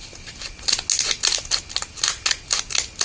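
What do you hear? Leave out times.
Plastic food packaging crinkling and crackling in the hands as a small Rice Krispie treat is worked out of its pouch and plastic wrap.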